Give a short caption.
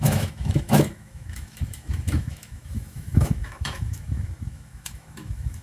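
Juki industrial sewing machine stitching in short, uneven bursts, with clicks and rattles of fabric and tools being handled.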